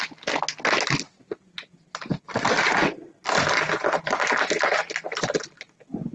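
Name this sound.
treat bag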